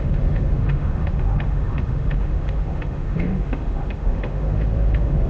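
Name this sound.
turn signal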